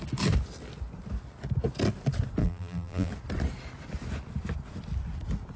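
Handling noise from a quilted faux-leather trunk-liner panel being fitted and pressed into place by hand: irregular scrapes, rustles and soft knocks, the loudest a thump about half a second in.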